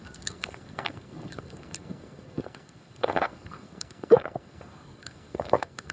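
A person gulping a drink from a glass mug, with about three loud swallows in the second half, after a few faint mouth clicks.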